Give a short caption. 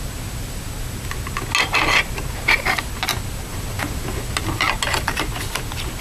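Hard plastic clicks and rattles as the battery cover of a Philips Pronto TS1000/01 remote is closed and the remote is handled and turned over: a handful of sharp clicks with softer scraping between them.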